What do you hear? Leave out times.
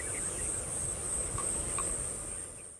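Steady high-pitched insect chorus.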